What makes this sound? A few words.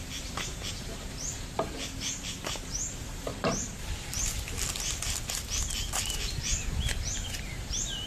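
birds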